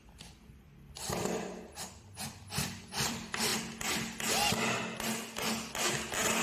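Cordless drill driving full-thread screws into plywood. From about a second and a half in the motor runs with a steady hum under a rapid string of sharp clicks, about three a second. It stops just before the end.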